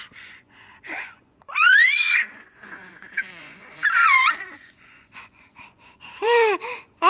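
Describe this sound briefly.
A baby's very high-pitched vocal squeals.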